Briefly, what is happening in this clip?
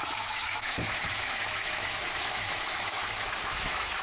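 Chicken frying in hot oil in a pan: a steady sizzle with many small crackles and spits.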